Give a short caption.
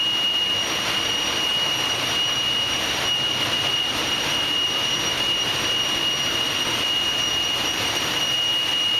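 Loud, steady din of a ship's engine room: the slow-speed main diesel engine of roughly 6,000 hp and its auxiliary machinery running, with a steady high whine over the noise.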